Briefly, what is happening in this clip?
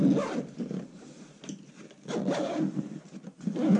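A packed fabric camera bag being handled and closed up: a series of separate rustling, scraping bursts with short gaps between them.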